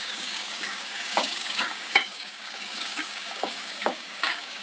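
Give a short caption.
Chickpea curry hissing and sizzling in a pan as cooked white chickpeas are stirred into the hot masala with a wooden spatula. Scattered knocks and scrapes of the spatula against the pan come in small clusters.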